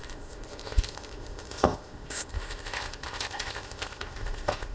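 Thin clear plastic bags around small toy figures crinkling as fingers handle them: a steady run of small crackles and clicks, with a few sharper ones.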